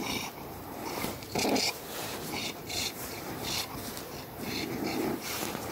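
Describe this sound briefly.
A domestic tabby-and-white cat purring faintly with its mouth pressed against a man's forearm, with a few short soft noises at irregular moments.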